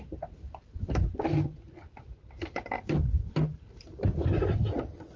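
Handling noises in a car's engine bay: a loud click right at the start, then scattered sharp clicks and knocks, with a short rustle about four seconds in.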